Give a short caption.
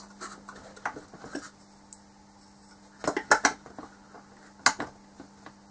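Scattered light plastic clicks and taps as the white hub cover of a 150 mm tube fan is handled and pressed into place.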